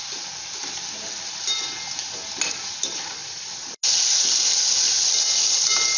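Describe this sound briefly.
Elephant foot yam pieces deep-frying in oil in a steel kadai, sizzling steadily, with a slotted steel ladle clinking and scraping against the pan as the pieces are stirred and lifted out.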